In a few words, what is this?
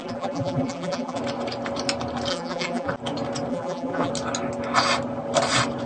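slurping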